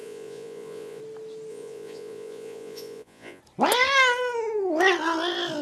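A steady single-note tone stops abruptly about two and a half seconds in. Then a domestic cat gives a loud, drawn-out, wavering yowl lasting about two seconds.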